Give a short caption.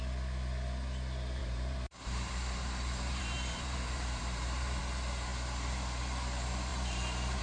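Tractor engine running steadily as it drives a boom sprayer.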